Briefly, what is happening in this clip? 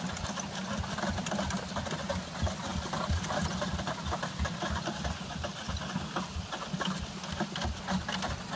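Single horse trotting on grass while pulling a four-wheeled, wooden-spoked carriage: steady hoofbeats with a rapid rattling clatter from the carriage and harness.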